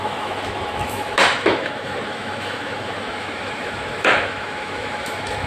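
Sharp clicks and clatters of a small plastic stick striking a hard tiled floor as a cat bats and pounces on it: two close together about a second in, a loud one about four seconds in and a fainter one near the end, over a steady background hum.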